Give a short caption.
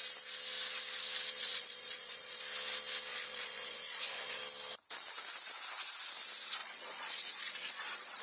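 Compressed-air blow gun blasting air into a lawn tractor's engine bay to clear grass and debris from the air-cooled engine's cooling fins.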